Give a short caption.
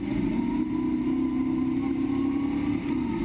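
Tough truck's engine running hard, heard from under the chassis by the exhaust, its pitch rising and falling over and over as the throttle is worked around a rough dirt course. A few sharp knocks come from the truck banging over the bumps.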